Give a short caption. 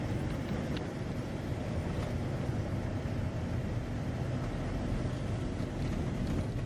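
Steady engine and road noise heard from inside a moving safari vehicle.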